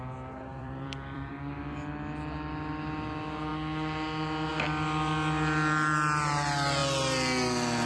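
Piston engines of two P-51 Mustangs flying a pass, growing louder as they approach, then the engine note dropping in pitch from about five and a half seconds in as they go by. A single short click about halfway through.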